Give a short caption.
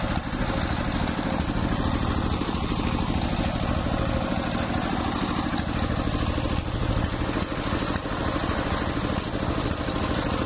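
A single-cylinder diesel engine runs steadily, belt-driving a large circular saw bench as coconut-palm timber is fed through the blade.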